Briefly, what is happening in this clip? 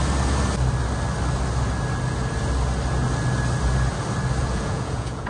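Motorboat running at speed: a steady low engine drone under a loud rush of wind and water.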